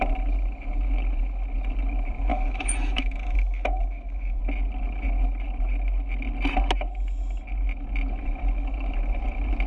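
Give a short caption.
Wind buffeting the microphone and tyre noise of a bicycle being ridden, a steady rumble with a few sharp clicks.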